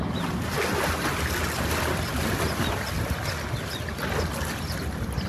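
Wind buffeting the microphone over a continuous wash of harbour water, with a low rumble underneath.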